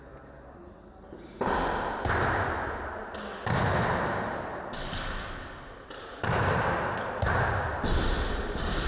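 Barbells with bumper plates hitting lifting platforms in a large training hall. There are about six heavy thuds, each one echoing and dying away over a second or so.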